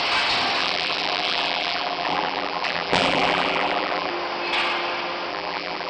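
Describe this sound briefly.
Loud, steady forge-shop machinery noise from the hydraulic die forging hammer and the presses around it.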